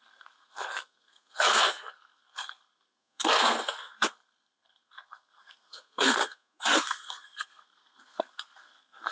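A curved machete chopping at coffee-tree branches: a handful of sharp, irregular strokes with leaf rustle, four of them loud, spread from about a second in to near the end, with lighter knocks between. This is the sound of pruning the coffee trees.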